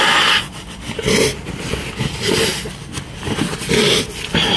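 A man's nose and airway irritated by ground black pepper dust, running: one loud, forceful breathy blast right at the start, then several shorter, quieter sniffs and breaths.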